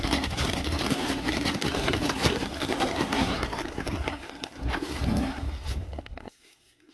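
Loose soil poured from a large plastic sack into a planting hole: a dense pattering rush that stops about six and a half seconds in.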